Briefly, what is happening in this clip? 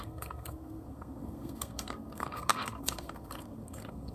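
Plastic candy wrappers handled close to the microphone: irregular crinkling with light taps and scratches of fingers on the packets.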